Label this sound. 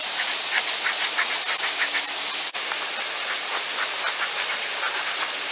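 hide stretching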